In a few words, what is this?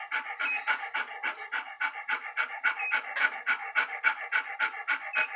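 dog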